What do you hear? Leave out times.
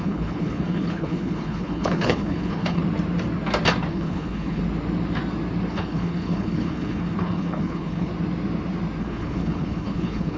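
JCB backhoe loader's diesel engine running steadily under work.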